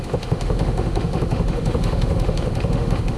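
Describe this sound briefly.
Meccano toy steam engine running fast on steam from its methylated-spirit-fired boiler.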